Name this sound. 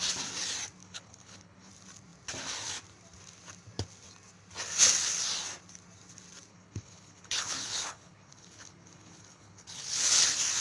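spatula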